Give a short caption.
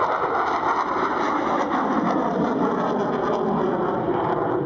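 Saab J35J Draken fighter's afterburning Volvo RM6C turbojet passing overhead in a display flight: a loud, continuous jet rush whose tone sweeps slowly downward as the aircraft goes by.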